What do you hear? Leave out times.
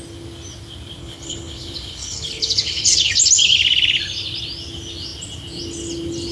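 Several songbirds singing and calling together.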